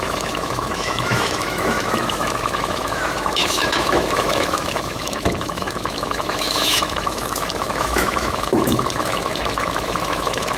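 Fish curry boiling vigorously in a metal pot: a steady bubbling hiss with scattered pops, a few louder ones about three and a half and eight and a half seconds in. It stops abruptly near the end.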